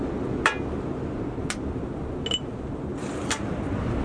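A small metal spoon clinking four times against ceramic spice pots and a metal tray, two of the clinks with a brief bright ring, over a steady low background noise.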